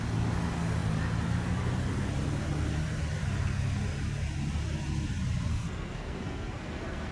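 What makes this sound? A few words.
engine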